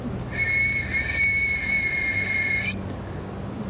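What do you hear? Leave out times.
A person whistling into a telephone mouthpiece: a quick run of about eight short high notes.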